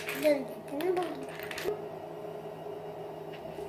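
Small plastic Lego pieces clicking and rattling as a hand rummages through a plastic bowl of them, a few sharp clicks in the first two seconds, with a brief soft vocal sound from a small child.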